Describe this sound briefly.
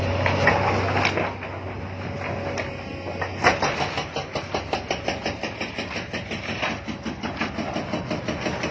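Excavators demolishing a concrete-frame building: engine running under the clatter and cracking of wooden formwork boards and debris, with sharp knocks throughout.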